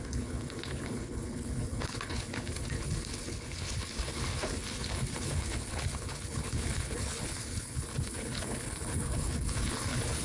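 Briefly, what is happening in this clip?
Bicycle tyres rolling over a sandy dirt track: a steady crackling hiss full of small ticks of grit, growing gradually louder.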